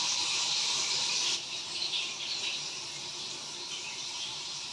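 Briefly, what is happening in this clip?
Water pouring from a bathtub spout into a jetted tub as it fills.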